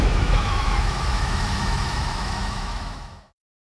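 An SUV's engine running loudly with a heavy low rumble, fading out to silence about three and a half seconds in.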